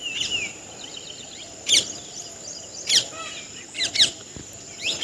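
Birds calling: short, sharp calls that sweep steeply down in pitch, one about two seconds in, more at three and four seconds, and several in quick succession near the end, over a faint steady high-pitched tone.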